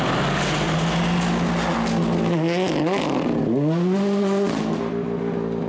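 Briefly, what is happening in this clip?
Ford Fiesta R5 rally car's turbocharged four-cylinder engine held at high revs on approach.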